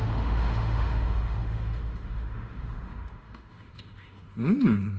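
A steady low rumble with hiss that fades away over the first three seconds. Near the end a man hums an appreciative "mmm" as he tastes food.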